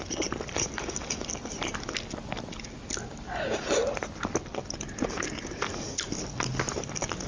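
A person chewing a mouthful of soft baked chicken-and-mushroom julienne close to the microphone, with many short sharp clicks from a metal fork in a foil baking tray.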